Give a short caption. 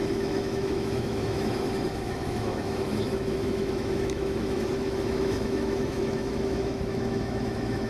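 Combine harvester running steadily while harvesting barley, heard from inside the cab: a constant engine and threshing-machinery drone with a strong steady hum.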